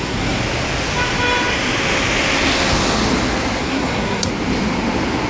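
Steady street traffic noise as an Alstom Cityway tram approaches, with a short horn toot about a second in and a sharp click near the end.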